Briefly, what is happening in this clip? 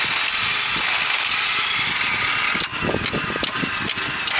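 Toyota 4Runner diesel engine being cranked on the starter with its glow plugs out, a loud steady hiss of air and water blowing out of the open glow plug holes as it tries to clear a water-locked engine.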